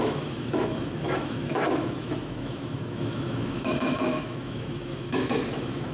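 Metal ladle stirring mung bean stew in a metal cooking pot, clinking several times against the pot's side and rim with short ringing.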